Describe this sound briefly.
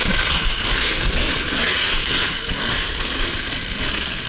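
Off-road racing motorcycle engine revving up and down again and again under changing throttle, over a steady rushing noise and a few short knocks.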